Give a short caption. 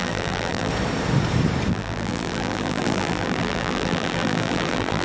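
Scania K410 coach's 13-litre six-cylinder diesel engine running as the coach moves along the street, over steady road traffic noise.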